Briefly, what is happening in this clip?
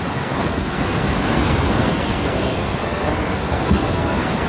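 Sea waves breaking and washing over rocks.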